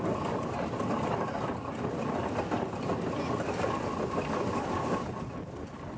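Steam traction engine on the move, heard from its footplate: a loud, steady, dense mechanical clatter of the engine's motion and gearing as it travels along the road.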